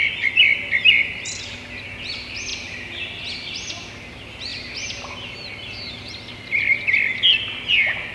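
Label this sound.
birds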